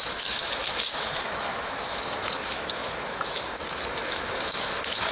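Light, irregular clicks and crackles from a pug puppy, over a steady faint hiss.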